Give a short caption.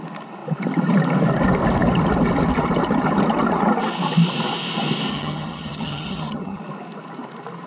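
Scuba regulator breathing heard underwater through a GoPro housing.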